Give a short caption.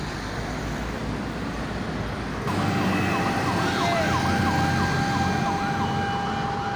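City street traffic noise from passing cars and motorbikes.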